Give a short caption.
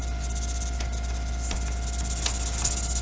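Wax crayon rubbing back and forth on paper, a steady scratchy colouring of a large area, with a few light clicks, over a steady electrical hum.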